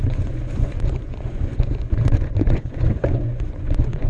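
Wind buffeting the microphone as a mountain bike rolls down a dirt trail, with scattered clicks and rattles from the tyres and bike over the ground.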